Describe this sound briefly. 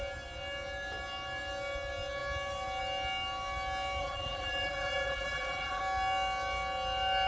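Hor Siro-drone outdoor warning siren sounding a steady tornado-siren alert tone of several pitches at once, its loudness slowly swelling and easing.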